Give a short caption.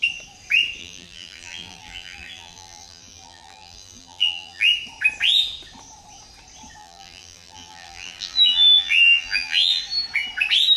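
Birds chirping.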